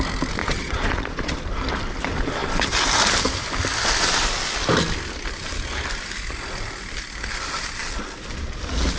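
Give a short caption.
Mountain bike rolling down a dirt trail strewn with dry leaves.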